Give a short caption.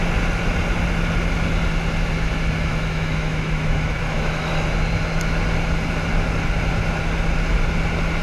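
Motorcycle engine running steadily at road speed, with wind rushing past the rider's position.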